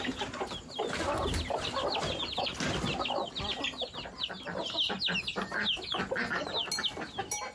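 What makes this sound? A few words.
chicken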